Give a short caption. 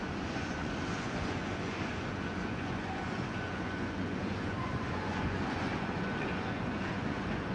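Diesel freight trains passing close by. First a single diesel locomotive runs past with a steady high whine over its engine.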